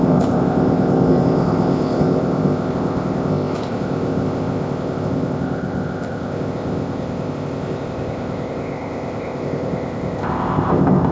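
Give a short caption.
City road traffic.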